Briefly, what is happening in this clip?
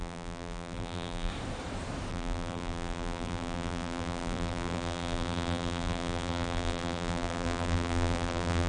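Steady hiss with a low hum, the room tone of a large mosque hall full of seated worshippers, growing gradually louder with no voices standing out.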